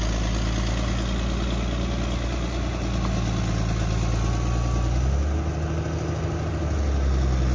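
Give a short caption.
Caterpillar D6D bulldozer's six-cylinder diesel engine running steadily under load as the dozer pushes wet clay.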